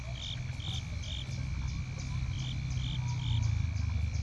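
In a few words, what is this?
animal chorus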